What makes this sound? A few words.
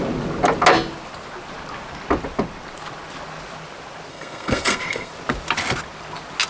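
sliding door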